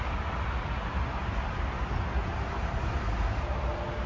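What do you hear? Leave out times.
Small stiff brush scrubbing dry grime off the round reflector of a metal road sign in quick back-and-forth strokes.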